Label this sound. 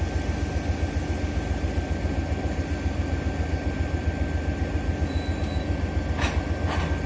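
locomotive engine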